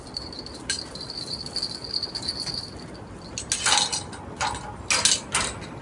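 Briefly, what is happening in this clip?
Light clinking and rattling in a few short clusters, from small cat toys being batted about on a tiled floor by a cat at play.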